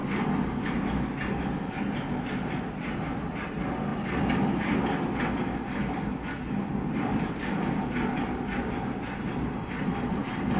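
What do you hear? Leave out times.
A steady mechanical rumble with a fast, regular clatter running through it.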